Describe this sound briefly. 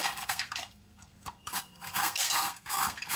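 Raw cassava rubbed hard against a flat metal hand grater over a steel bowl, shredding it for sawut.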